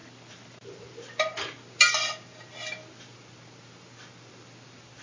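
Kitchenware clinking: four short ringing knocks, the loudest about two seconds in, over a faint low hum.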